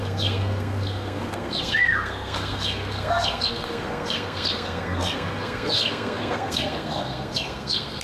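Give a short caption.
Small birds chirping.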